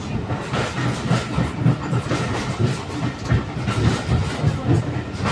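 Railway passenger carriage running at speed, its wheels clicking over the rail joints over a steady rumble.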